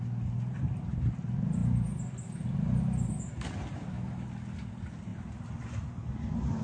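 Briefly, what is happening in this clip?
Jeep Liberty KJ's engine running at low revs as it crawls through a rocky creek, its note swelling and easing several times with the throttle.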